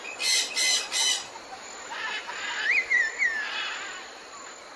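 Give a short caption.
Wild birds chirping and whistling.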